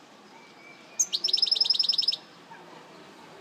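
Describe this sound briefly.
European goldfinch singing.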